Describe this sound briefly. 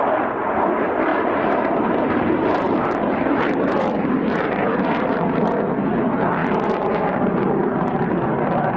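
Fighter jet engines heard from the ground, a loud, steady noise that does not let up.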